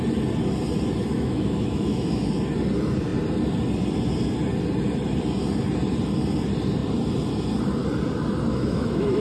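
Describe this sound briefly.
Tractor running under load, pulling an Amazone Cirrus 6001 seed drill through dry soil.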